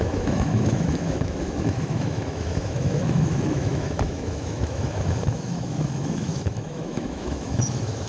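Model train running on its track, heard from a camera riding on a rail car at the front of the train: a steady close rumble of wheels on rail with frequent clicks, one sharper click about four seconds in.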